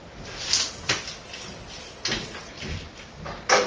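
A utensil scraping and knocking against a disposable aluminium foil pan as pasta and ground beef are stirred together, in about five short, scratchy strokes with the loudest near the end.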